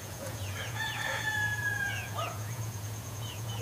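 A rooster crowing once, a long call about a second in that holds for around a second and a half, with short bird chirps around it over a low steady hum.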